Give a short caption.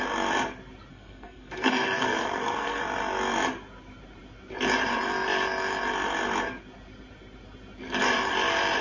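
Common rail injector valve lapping machine.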